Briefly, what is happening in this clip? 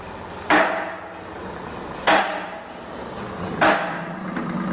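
Hydraulic bending press working a rusty steel channel.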